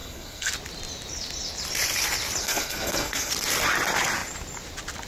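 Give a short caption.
Footsteps and rustling in dry leaf litter and twigs on a forest floor, with a few sharp snaps of twigs.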